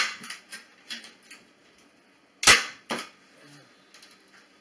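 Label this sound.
staple gun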